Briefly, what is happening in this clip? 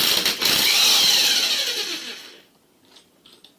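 Electric impact wrench hammering on a connecting rod's cap bolts, trying to break loose bolts that are very tight from the factory.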